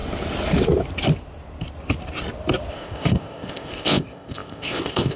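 Large cardboard box being handled and turned on grass: a brief scraping rush, then a series of separate knocks and thumps against the cardboard.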